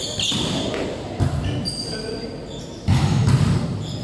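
Volleyball being struck during a rally on an indoor court: several sharp hits on the ball, the loudest about three seconds in, echoing in the large hall.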